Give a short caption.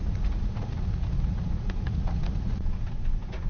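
Field recording of rain falling: a steady patter with many individual drops ticking sharply, over a low rumble.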